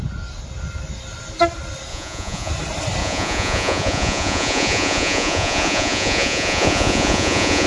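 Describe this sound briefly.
A train running past on the tracks.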